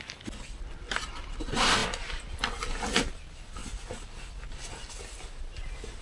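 Rustling and rubbing of a jacket's fabric as it is pulled from a backpack and handled, with a few short scrapes and clicks; the loudest rustle comes about one and a half seconds in.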